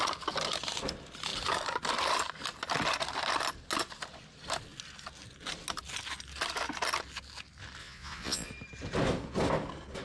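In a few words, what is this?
rummaging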